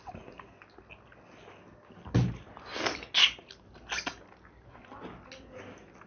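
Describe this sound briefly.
Several people biting and chewing mangoes, with scattered wet smacks and clicks and a few louder bursts of noise.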